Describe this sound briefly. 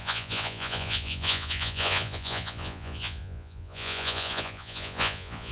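Plastic snack wrapper crinkling in the hand: irregular crackles.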